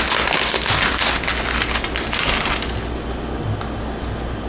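Plastic instant-ramen wrapper crinkling and crackling as it is torn open and handled, a dense run of crackles that thins to a few scattered ticks after about three seconds.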